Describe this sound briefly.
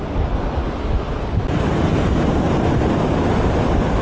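Small Mediterranean waves breaking and washing up a sandy shore.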